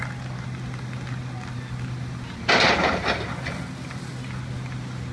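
Komatsu excavator's diesel engine running steadily while its demolition grab works into a brick building wall. A little under two and a half seconds in comes a loud crash of breaking, falling masonry, fading over about a second.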